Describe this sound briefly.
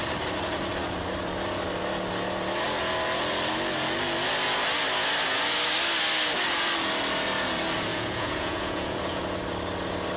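Dirt late model race car's V8 engine at racing speed, heard onboard: the engine note climbs.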